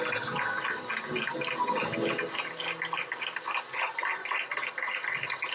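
Audience applauding after a folk dance performance: a dense, irregular clatter of clapping that goes on steadily.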